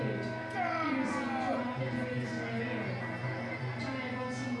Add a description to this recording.
Muay Thai fights in Chieng Mai Boxing Stadium part one - first fight